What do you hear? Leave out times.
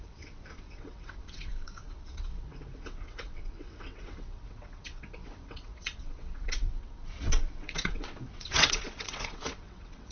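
Close-miked biting and chewing of sauced bone-in chicken wings, wet chewing broken by many small crunches and clicks.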